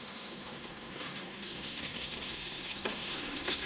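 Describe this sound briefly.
Tap water running into a stainless steel sink while hands are lathered and rubbed under it.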